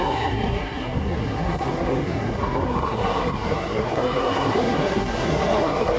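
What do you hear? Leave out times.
Bombardier Electrostar electric multiple unit on the move.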